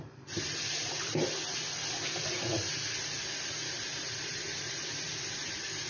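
Water running steadily from a kitchen tap, turned on about half a second in, with a short knock about a second later.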